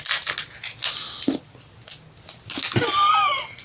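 Plastic chocolate-bar wrapper crinkling and tearing as it is pulled open by hand, in a string of short irregular crackles. Near the end comes a brief voice sound.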